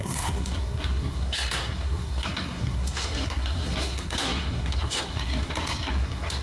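Irregular clinks and knocks of metal suspension parts and hand tools being handled, over a steady low hum.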